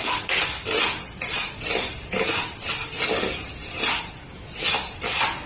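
A spoon stirring and scraping dry-roasting parboiled rice around a metal pan, with a gritty rustle of grains at each stroke, about two strokes a second. The strokes fade over the last second. The rice is nearly done, roasted until the grains puff.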